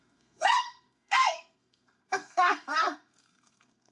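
A woman's voice without clear words, laughing and giving short high exclamations. There is one rising call, then another, then a quick run of three near the middle of the clip.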